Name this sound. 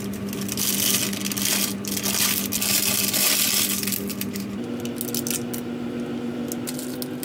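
plastic bag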